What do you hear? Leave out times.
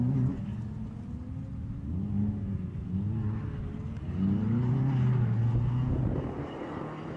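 Skoda Favorit rally car's four-cylinder engine revving hard.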